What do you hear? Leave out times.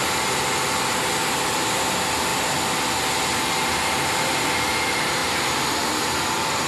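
Wood-Mizer WM3500 industrial band sawmill running, a steady machine hum with a few fixed whining tones.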